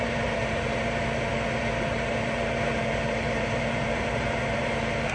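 Wagner heat gun running steadily at its 650-degree setting, an even blowing hiss with a low hum. The hum drops out about five seconds in.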